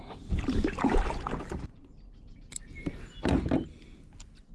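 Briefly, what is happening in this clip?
Handling noise in a plastic kayak: bumps, scrapes and rustles against the hull as a freshly caught bass is lifted and handled.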